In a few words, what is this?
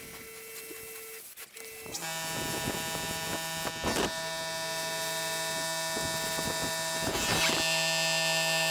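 air compressor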